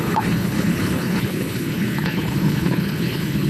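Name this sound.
drink can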